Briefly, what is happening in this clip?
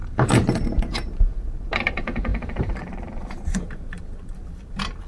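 Small metal parts being handled and set down on a wooden workbench: scattered clicks, clinks and light scrapes.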